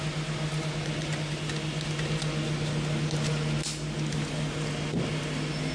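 Plastic case of a Toshiba NB200-series netbook clicking and tapping as it is handled and turned over, with two sharper knocks about three and a half and five seconds in, the second the loudest. A steady low hum runs underneath.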